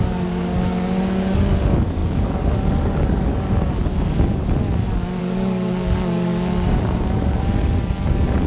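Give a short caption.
Small camera drone's electric motors and propellers whirring steadily over wind noise, the motor whine shifting in pitch several times as it flies.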